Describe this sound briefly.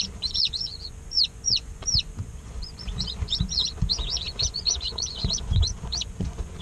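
Day-old chicks peeping.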